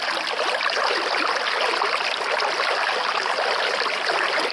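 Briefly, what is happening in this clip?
Steady rushing, trickling water noise.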